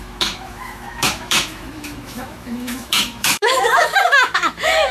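Five sharp slap-like knocks spread over about three and a half seconds. Then, after a sudden break, young women laughing.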